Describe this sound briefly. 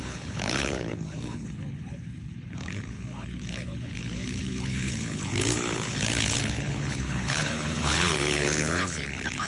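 Several 230cc motocross bikes racing on a dirt track, their engines revving up and down one after another as they pass and accelerate out of the turns.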